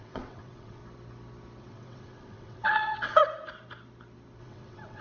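A woman crying with happiness, her hands over her face: a quiet stretch, then a short whimpering sob about three seconds in and a louder sob near the end.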